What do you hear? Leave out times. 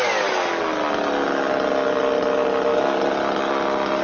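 Two-stroke chainsaw cutting through tree branches.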